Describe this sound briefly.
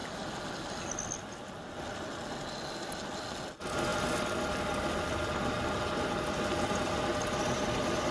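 Drilling machine running steadily as a twist drill cuts a hole in a splined SKD61 steel gearbox shaft under a stream of coolant, a steady hum with held tones.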